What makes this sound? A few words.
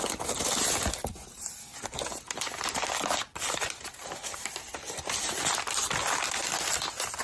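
paper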